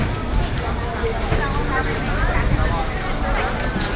Ln., Linyi St., Zhongzheng Dist., Taipei City - Traditional markets